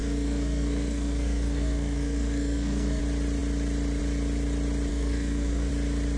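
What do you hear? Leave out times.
Pressure washer running steadily, its jet hissing against concrete.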